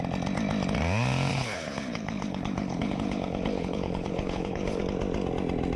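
Chainsaw at full throttle cutting into the trunk of a rotten standing tree during felling. The engine pitch swings up and back down briefly about a second in, then holds steady through the cut.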